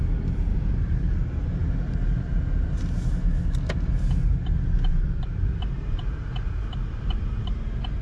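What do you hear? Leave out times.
Car interior while driving slowly on a city street: steady low rumble of the engine and tyres on the road, with a few scattered clicks.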